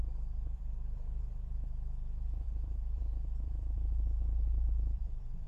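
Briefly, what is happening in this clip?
1980 MGB GT's 1.8-litre B-series four-cylinder engine starting.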